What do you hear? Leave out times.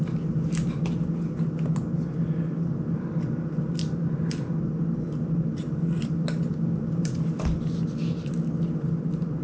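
Scattered small clicks and taps of a small screwdriver, tiny screws and the plastic frame of an FPV drone being handled on a workbench, over a steady low hum.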